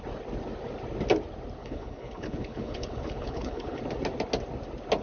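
Fishing boat's engine running with a steady low hum, with a few sharp knocks on top: the loudest about a second in, a cluster of lighter ones later, and another near the end.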